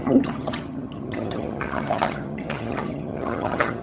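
Bare feet splashing through shallow floodwater on a tiled floor: a few irregular wet steps and splashes. A brief voice sound comes near the start.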